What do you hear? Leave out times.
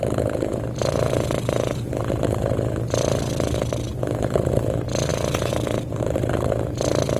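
Domestic cat purring loudly and steadily, the purr changing in a regular rhythm with each breath in and out.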